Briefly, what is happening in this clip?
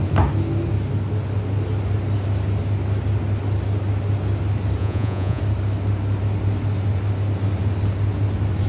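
A steady low mechanical hum runs throughout.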